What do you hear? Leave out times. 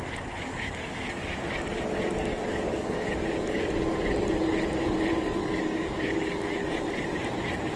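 Wind rumbling on the microphone.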